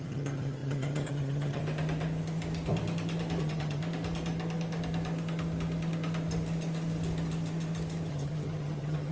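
Metal spatula rapidly tapping and scraping in a metal karahi (wok) over a high gas flame, crushing tomatoes into the chicken. A steady hum runs underneath and steps up in pitch about two and a half seconds in.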